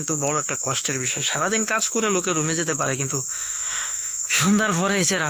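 A man talking, with a short pause a little past halfway, over a steady high-pitched drone of insects in the plantation.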